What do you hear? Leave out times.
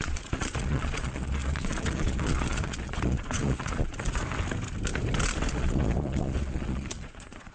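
Enduro mountain bike descending a rocky, rooty trail at speed, ridden without a chain: tyres crunching over loose stones and dirt, with constant knocks and rattles from the bike and wind rumbling on the camera microphone.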